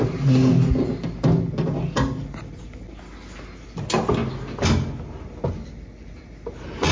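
Clear plastic packing tape peeled off a Cosori countertop air fryer oven, then its hinged glass door handled and pulled open, giving a series of separate knocks and clunks with some rustling.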